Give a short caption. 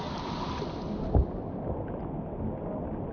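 Whitewater rapid rushing steadily.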